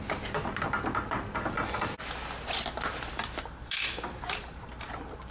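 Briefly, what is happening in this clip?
Irregular small plastic clicks and rustles from a filter-housing wrench and the sediment filter housing of a reverse osmosis system as the housing is turned loose, with one sharper click late on.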